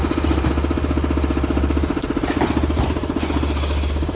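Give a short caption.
Garbage truck's engine and hydraulics working at the curb.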